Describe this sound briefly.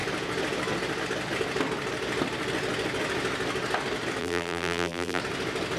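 Engines of WWII tracked armoured vehicles running at low speed in a column, a steady rough engine note.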